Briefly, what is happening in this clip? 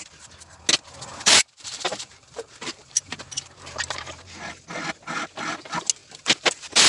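Irregular scraping, rubbing and light metal clinks as a rag is wiped over a metal engine cylinder head and the parts are handled.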